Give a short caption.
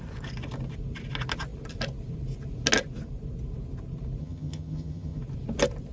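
Metal clinks and taps from a belt buckle and pliers being handled on a workbench: a scatter of sharp clicks with a few louder knocks, over a steady low hum.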